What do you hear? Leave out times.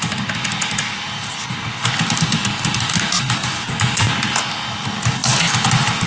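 Typing on a computer keyboard, faint: runs of quick key clicks with brief pauses between them.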